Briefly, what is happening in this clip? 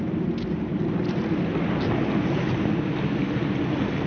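Steady wind on the microphone and sea surf washing against the rocks of a jetty, a continuous rushing noise.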